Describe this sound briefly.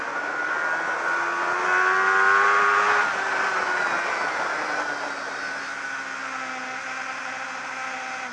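Onboard sound of a 600 cc supersport racing motorcycle engine at race pace over steady wind rush.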